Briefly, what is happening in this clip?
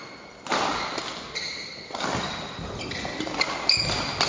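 Badminton doubles rally.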